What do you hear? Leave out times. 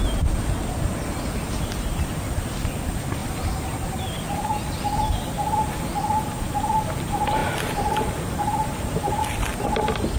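Forest ambience: a steady high insect drone and a few small bird chirps.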